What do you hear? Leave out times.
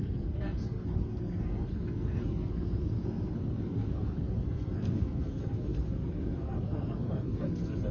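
Steady low rumble of a Vande Bharat Express electric train running at speed, heard from inside the coach, with voices of other passengers faint in the background.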